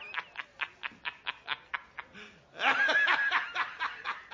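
A man laughing hard and long in quick, rhythmic 'ha-ha' pulses, about five a second, breaking into a high-pitched squeal about three seconds in before the pulses trail off.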